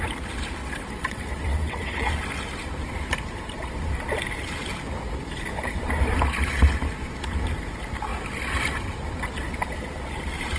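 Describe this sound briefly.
Kayak paddle strokes dipping and splashing in the water, with water lapping along a Fluid Bamba sit-on-top kayak's hull, over a steady low rumble on the microphone.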